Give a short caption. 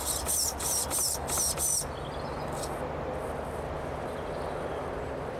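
Axial Honcho RC crawler's 35T brushed motor whining in a run of short throttle bursts, the pitch rising and falling, as the truck crawls up a rock.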